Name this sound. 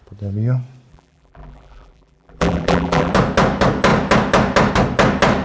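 tool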